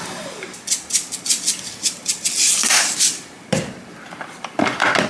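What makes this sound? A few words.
seasoning container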